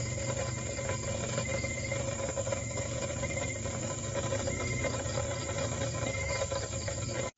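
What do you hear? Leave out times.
Crickets chirping in short repeated bursts over a steady low hum and a faint high tone.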